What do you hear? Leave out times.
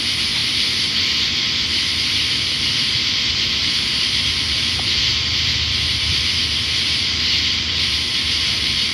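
Steady chorus of night insects.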